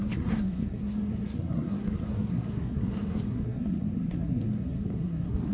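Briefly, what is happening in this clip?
A motorboat engine droning steadily.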